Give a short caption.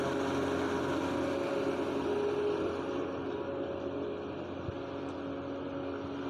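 Diesel engine of an Ashok Leyland 3118 twelve-wheel truck running steadily as the truck passes close by and pulls away up the climb.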